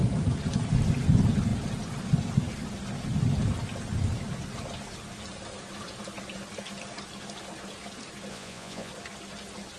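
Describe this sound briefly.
Steady rain with two rolls of thunder.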